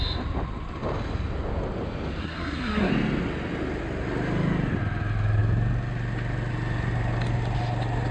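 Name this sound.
motorcycle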